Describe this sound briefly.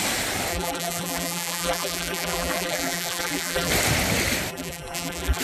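Small waves washing in over a sandy shore.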